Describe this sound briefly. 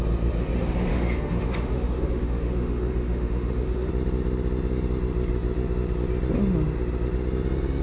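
Honda CBR400RR's inline-four engine running while riding in town, heard through a helmet-mounted camera's microphone.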